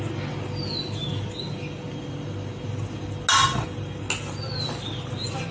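A hand rubs ghee into a flour mix in a steel bowl over a steady low hum, with one sharp clink against the bowl about halfway through. High, falling chirps sound twice.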